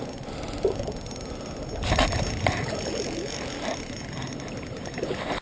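Creek water splashing and sloshing in the shallows as a hooked steelhead is brought in and landed, with a few short knocks; the loudest is about two seconds in. The sound cuts out briefly near the end.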